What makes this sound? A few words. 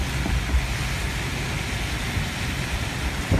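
rushing water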